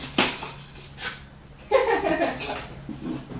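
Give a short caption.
Plastic shrink-wrap and card packs crinkling and tearing as a hockey card box is unwrapped and opened by hand, a run of sharp crackles.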